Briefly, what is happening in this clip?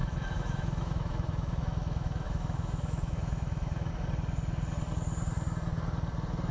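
Motorcycle engine running steadily at cruising speed, ridden along a road.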